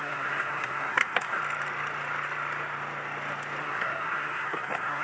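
Vehicle extrication on a crashed car: a steady engine drone under sharp cracks and snaps of metal or glass being worked, two close together about half a second in and another near the end.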